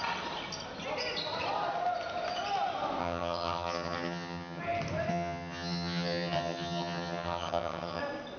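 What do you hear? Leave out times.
Basketball being dribbled on a hardwood court, with repeated bounces, amid voices of players and spectators echoing in a large hall.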